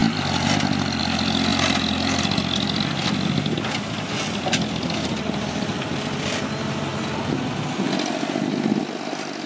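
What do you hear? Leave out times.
A six-wheel dump truck's engine runs loud as the truck passes close, its pitch falling.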